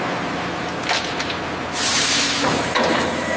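Heavy-equipment workshop sounds over a steady low hum: a short click, two bursts of hissing air that fade away, and one sharp metal clank about three seconds in, the loudest sound.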